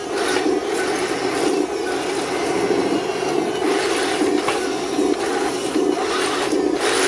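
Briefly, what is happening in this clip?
Heng Long 1/16-scale RC M41 Walker Bulldog tank running over rough stones: its electric drive running steadily, with many clicks and knocks as the tracks clatter and scrape on the rocks.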